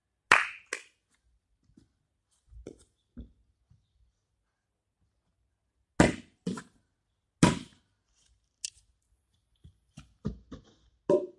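Sharp cracks and knocks from a game of backyard cricket with a plastic bat and ball, several of them in pairs about half a second apart, with softer knocks in between.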